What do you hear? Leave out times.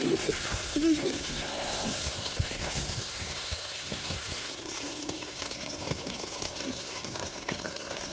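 Vegetables sizzling and frying in hot oil in a wok, stirred with a wooden spatula.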